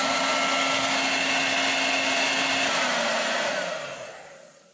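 Handheld hair dryer blowing, a steady hum with a rush of air, warming a bracket's adhesive pads. It is switched off about three seconds in and winds down over the next second or so.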